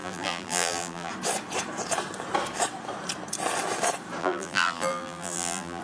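Close-miked eating of a cooked sheep's head: meat torn off and gnawed from the bones, with a quick, irregular run of wet chewing, smacking and scraping sounds.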